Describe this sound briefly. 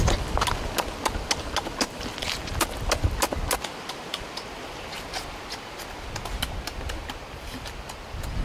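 Close-up eating sounds of a person biting and chewing roasted duck.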